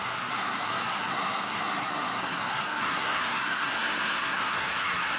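Steady rushing noise of surf on the beach, getting a little louder about three seconds in.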